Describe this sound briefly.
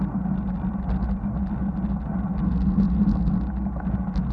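Steady low rumble of wind on the microphone and tyre noise from a road bicycle being ridden along the highway, picked up by a camera mounted on the bike.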